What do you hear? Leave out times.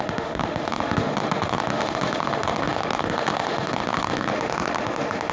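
Aerial fireworks bursting.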